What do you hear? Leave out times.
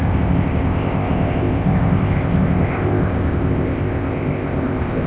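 Two low-flying helicopters, one a highway patrol helicopter, flying past with a steady rotor and engine drone.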